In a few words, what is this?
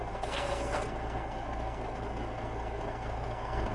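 engine sound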